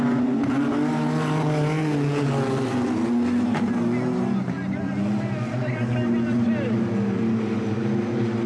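A pack of wingless sprint car engines racing on a dirt oval, several engines sounding at once. Their pitch rises and falls as the cars get on and off the throttle through the turns and down the straight.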